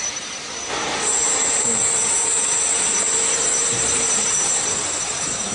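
Cordless handheld vacuum's fan motor running at full speed: a steady rush of air with a high whine, which grows louder about half a second in.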